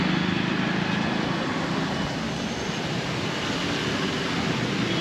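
Steady road and traffic noise, with a low vehicle engine hum running underneath.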